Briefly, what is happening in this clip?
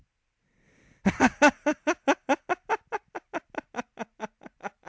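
A voice performing a hysterical laugh: two short chuckles.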